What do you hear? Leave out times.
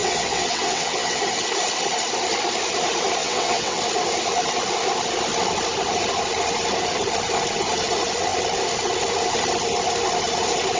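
Horizontal band sawmill running steadily, its blade sawing through thick wooden boards with a continuous rasping machine noise.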